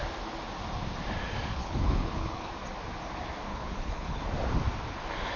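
Wind buffeting the camera microphone: a low rumbling noise that swells briefly about one and a half seconds in.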